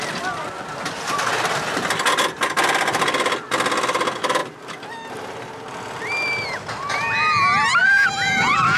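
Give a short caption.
Ride on a small kiddie roller coaster.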